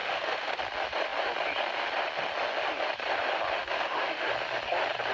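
Midland weather radio's speaker playing a NOAA Weather Radio broadcast through heavy static: a steady hiss with a faint voice underneath.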